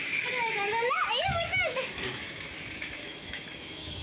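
A young child's high voice calling out, its pitch swooping up and down for about a second and a half, over a steady high hiss.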